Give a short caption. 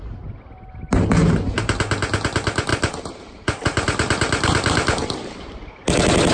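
Machine-gun fire: repeated bursts of rapid automatic fire, one after another, each trailing off in an echo.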